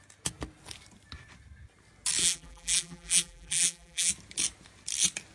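Hand ratchet clicking as it loosens the bolts that hold the two crankcase halves of a 107–125 cc ATV engine together. After about two seconds, a run of short ratcheting strokes comes about two a second.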